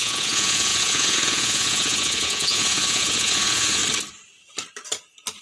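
Sewing machine running steadily as it stitches a straight seam through cotton fabric, stopping abruptly about four seconds in. A few faint clicks follow.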